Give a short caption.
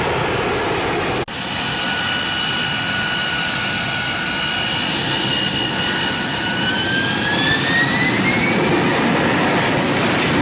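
Jet engine running: a steady high whine over a rushing roar.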